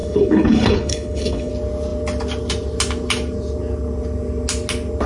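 Lid of a red enameled Dutch oven set down onto the pot with a clank just under a second in, followed by a few faint light clicks over a low steady hum.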